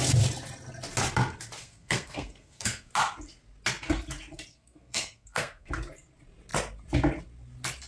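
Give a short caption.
Kitchen tap water running into a stainless steel sink and a plastic bowl while raw meat is rinsed by hand, with splashing and the knock of the bowl and meat being handled. The flow stops for a while in the later part, leaving only short splashes and knocks.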